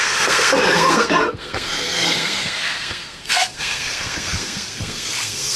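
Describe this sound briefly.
Red latex balloons being blown up hard by mouth: long, forceful breathy puffs of air into the balloons, one after another with short breaks for breath.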